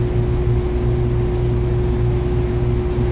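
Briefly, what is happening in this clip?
Steady low hum with a constant higher tone running through it, even throughout.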